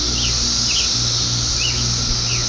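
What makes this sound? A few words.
insects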